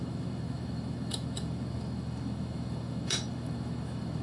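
A few light metallic clicks of a small screwdriver against the mounting screws and bracket of a Raspberry Pi heatsink, the loudest about three seconds in, over a low steady hum.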